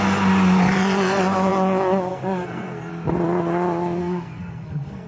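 Rally car engine running hard at high revs as the car passes on the stage. The note drops briefly about two and a half seconds in, picks up again, then fades as the car goes away.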